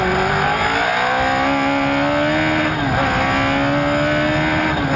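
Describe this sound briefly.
Alfa Romeo T33 race car engine heard onboard at racing speed.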